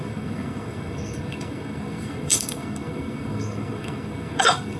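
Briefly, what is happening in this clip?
A few short wet lip smacks as lips press together over freshly applied lip oil.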